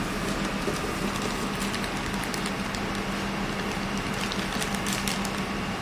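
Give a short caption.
Steady room tone: a constant low hum with hiss, with scattered faint clicks.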